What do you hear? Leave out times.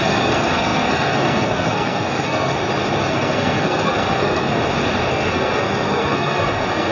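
Big Thunder Mountain Railroad mine-train roller coaster running on its track, a steady, loud noise of the cars heard from aboard the back row.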